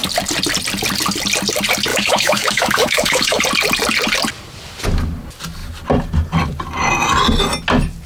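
Liquid poured from a jug into a plastic tub, splashing and gurgling over a rusty metal part, which stops suddenly about four and a half seconds in. After that come a few sharp knocks and a short slosh as a metal part is lowered into the liquid and moved around.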